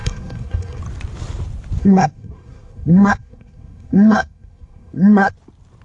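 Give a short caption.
Canada goose honking.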